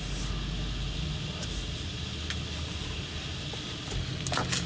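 Steady low hum of a van's roof vent fan running. About four and a half seconds in comes a sharp knock, then a few knife chops on a cutting board.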